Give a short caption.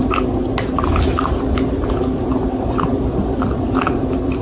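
Beagle puppy chewing a sweet potato treat: soft, irregular crunches and clicks of teeth on the chewy snack.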